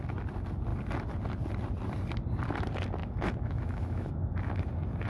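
Plastic packet of coconut flakes crinkling and rustling as it is wiped down with a disinfectant wipe, with a few sharper crackles, the loudest about three and a half seconds in.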